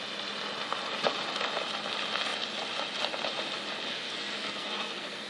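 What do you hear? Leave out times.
2004 Chevrolet Silverado pickup driving past on a gravel lot: tyres crunching and popping over the gravel under a steady engine and road noise.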